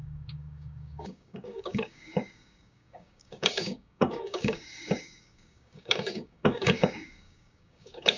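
Brake fluid and air bubbles gurgling and spurting out of clear bleeder tubes into the master cylinder's plastic reservoir in irregular bursts each time the brake pedal is pushed: trapped air being bled out of the master cylinder. A low steady hum stops about a second in.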